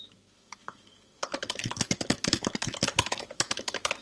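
Typing on a computer keyboard: a quick run of key clicks starting about one and a half seconds in, as a short phrase is typed.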